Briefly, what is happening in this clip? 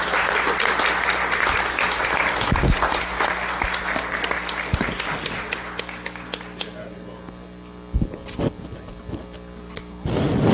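Audience applauding.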